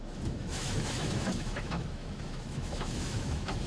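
Strong hurricane wind gusts and heavy rain, the wind buffeting the microphone with a low rumble under the hiss of the rain. A gust strengthens about a second in.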